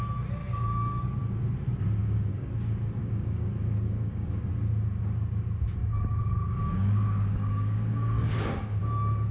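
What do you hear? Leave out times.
A machine running with a steady low hum.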